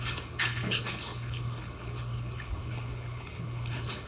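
Wet mouth sounds of eating a steamed clam: a few short smacks and slurps about half a second to a second in, then quieter chewing. A steady low hum runs underneath.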